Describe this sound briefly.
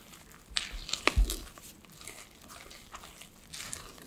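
Silicone spatula mixing cocoa and flour into wet ingredients in a glass bowl to make a thick chocolate batter: soft, irregular scraping and crunching strokes, with a few louder knocks.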